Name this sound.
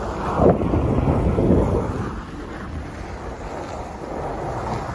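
car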